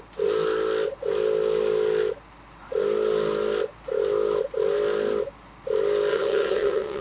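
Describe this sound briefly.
Air whistling and hissing through a bicycle tyre valve in about a dozen short bursts, stopping and starting as the valve is worked by hand.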